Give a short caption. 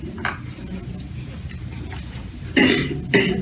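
Chalk knocking and scratching on a chalkboard while writing.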